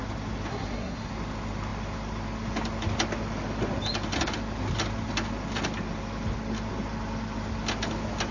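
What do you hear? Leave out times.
Diesel engine of heavy earthmoving machinery running steadily.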